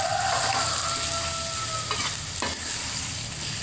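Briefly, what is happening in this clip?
Green mussels, chillies and tomato sizzling in oyster sauce in an aluminium wok, with the metal spatula scraping and clicking against the pan as the food is stirred.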